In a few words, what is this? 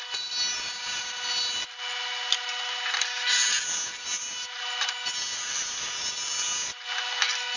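jointer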